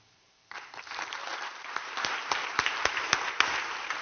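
Audience applauding, starting suddenly under a second in and building to steady clapping with many sharp individual claps.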